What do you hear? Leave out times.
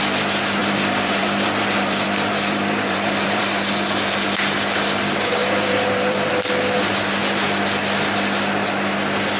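Small metal pick scraping and rubbing inside a cartridge ball bearing from a Shimano Hollowtech II bottom bracket as it is taken apart, with a few sharp clicks of metal parts.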